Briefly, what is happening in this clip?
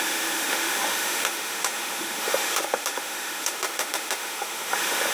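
Cleaver chopping vegetables on a plastic cutting board: sharp knocks in quick runs of several, with pauses between, over a steady hum.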